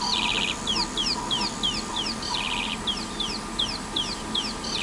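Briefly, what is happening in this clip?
Wild birds calling.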